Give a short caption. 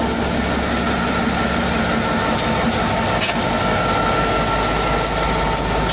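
Diesel-electric locomotive GMU-15 No. 4819 idling, its engine running steadily, heard close up alongside the locomotive.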